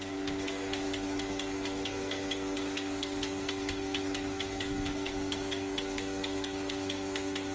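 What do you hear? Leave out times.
Portable milking machine running with its teat cups on a cow's teats while milk flows. The vacuum pump motor hums steadily over a regular fast ticking of the pulsator.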